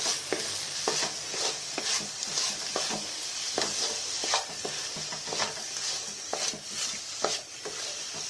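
Chopped apple being stirred through a hot sugar and coconut mixture in a non-stick pan, the utensil scraping the pan about every half second over a steady sizzle.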